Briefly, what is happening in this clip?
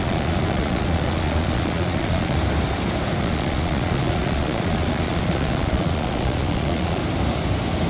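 Blanchard Springs waterfall: spring water gushing from an opening in a limestone bluff and plunging into a pool, a steady rushing of falling water.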